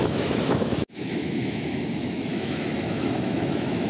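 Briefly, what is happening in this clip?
Sea surf washing onto the beach with wind buffeting the microphone.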